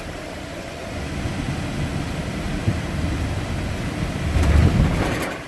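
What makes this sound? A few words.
car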